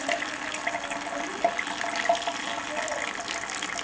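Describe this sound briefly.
Steady running and splashing of water: jets spouting from holes in the side of a water-filled plastic bottle and falling into a sink, with a tap running.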